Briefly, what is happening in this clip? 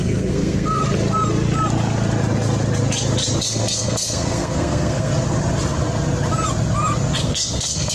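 A motor engine running steadily with a low hum.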